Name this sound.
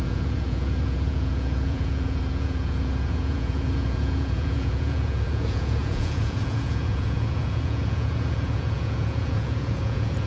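bus engine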